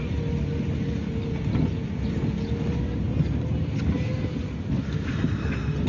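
Car engine and road noise heard from inside the cabin while driving slowly: a steady low rumble with a faint steady hum above it.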